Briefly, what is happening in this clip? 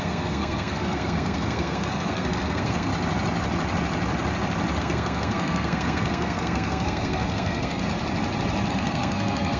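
Front-load garbage truck's diesel engine idling steadily.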